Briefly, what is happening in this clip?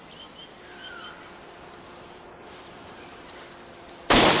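A bee buzzing over chirping and whistling garden birds.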